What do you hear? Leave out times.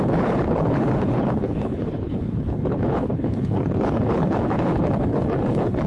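Wind buffeting the microphone: a steady, loud rushing rumble.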